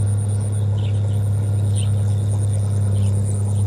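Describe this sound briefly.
A steady low machine drone at constant pitch, with faint short bird chirps scattered over it.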